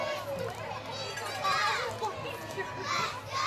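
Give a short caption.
Children's voices shouting and calling out over the general murmur of a crowd at a youth football game.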